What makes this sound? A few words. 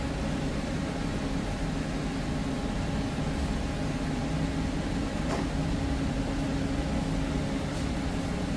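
machine hum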